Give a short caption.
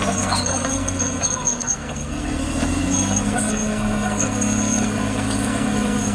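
Caterpillar D6R XL crawler bulldozer working, its diesel engine running under changing load.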